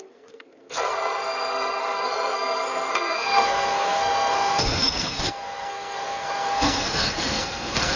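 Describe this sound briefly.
Table saw running and cutting OSB board, its motor note steady, with several louder passes as the blade goes through the board before it winds down.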